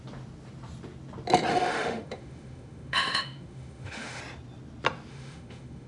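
Stainless steel skillet and wooden spoon being handled: a scrape about one and a half seconds in, which is the loudest sound, then a ringing metal clink, a fainter knock and a sharp tap. A low steady hum runs underneath.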